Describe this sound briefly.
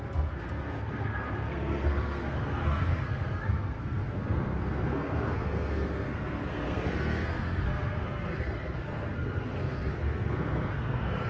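Motor scooters passing one after another on a busy street, their engines swelling and fading, over a steady low traffic rumble and voices.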